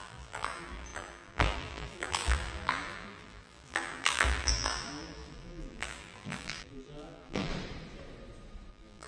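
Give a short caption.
Table tennis ball clicking sharply off rackets and table in rallies, echoing in a large hall, with a few heavy thuds and voices in between.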